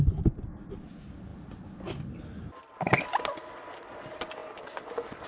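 Scattered metallic clicks and knocks from a wrench working the front oil drain plug on a Honda VTX 1300S engine, with an abrupt change of background about two and a half seconds in.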